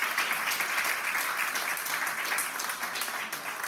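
Audience applauding, thinning into scattered claps near the end.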